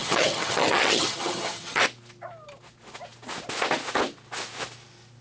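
Handling noise from a Willys MB windshield frame and its rubber seal as it is lifted and stood upright: heavy rubbing and scraping at first, then lighter taps, a couple of short squeaks and a sharp click near the end, over a steady low hum.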